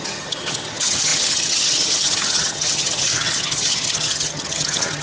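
Metallic gold gift-wrap film crinkling as hands scrunch and fold it around a small bottle: a dense crackle, loudest from about half a second in until past the middle.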